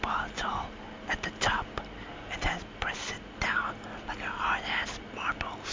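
A man whispering close to the microphone, with a few sharp clicks mixed in.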